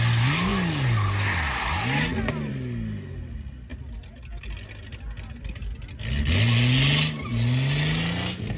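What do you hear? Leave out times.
Car engine revved hard, its pitch rising and falling over and over as the car is driven around a cone course.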